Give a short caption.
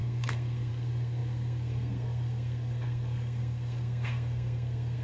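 A steady low mechanical hum, constant in pitch, with a few faint clicks over it.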